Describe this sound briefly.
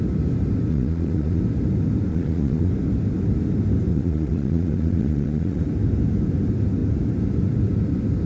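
Steady low rumble of airflow and the CFM56-3 turbofan engines heard inside the cabin of a Boeing 737-300/500 on final approach with flaps extended, with a faint steady whine above it.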